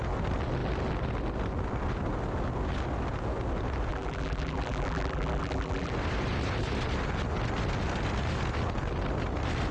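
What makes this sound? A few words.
jet ski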